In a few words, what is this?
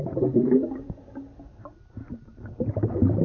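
water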